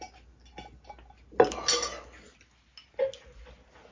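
Light taps and clinks of tableware: several small ticks, and a louder clatter about one and a half seconds in.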